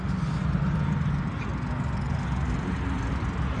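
A car engine idling nearby: a steady low hum with faint outdoor background noise.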